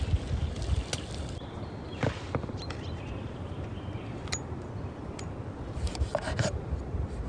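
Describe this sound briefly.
Scattered knocks and taps of a knife working on a wooden cutting board.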